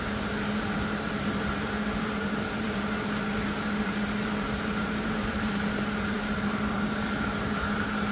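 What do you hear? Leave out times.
Steady machine hum.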